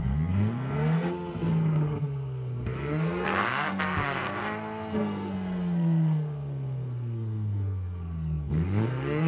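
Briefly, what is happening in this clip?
Car engines running and being revved.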